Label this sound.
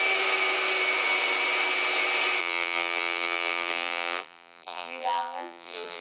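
mixer grinder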